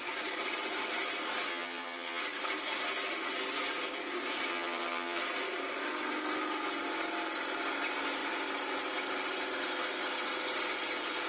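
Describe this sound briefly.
Mud race truck's engine running steadily and loudly, heard from inside the open-caged cab.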